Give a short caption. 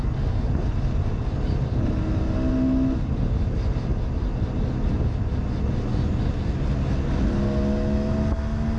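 Husqvarna WRE 125 two-stroke single-cylinder engine under way, its note climbing in pitch several times as it pulls, over heavy wind noise on the microphone.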